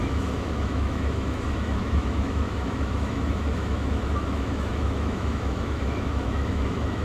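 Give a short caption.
Steady low droning room noise.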